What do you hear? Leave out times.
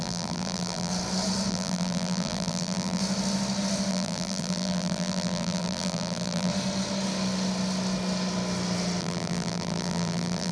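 Euclid TC-12 crawler dozer's twin Detroit Diesel 6-71 two-stroke diesels running hard under load as the blade pushes dirt, a loud, steady drone.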